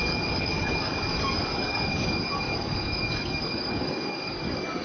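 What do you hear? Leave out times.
MUNI Metro streetcar running on its rails: a rumble of the moving car under several steady high-pitched tones.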